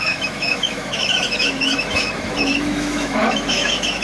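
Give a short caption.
Bulldozer's steel crawler tracks squealing in many short, high-pitched squeaks as the machine travels, over its running diesel engine, with a couple of sharp metallic clanks.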